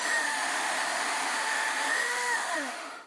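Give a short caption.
Cordless electric chainsaw running and cutting dead branches.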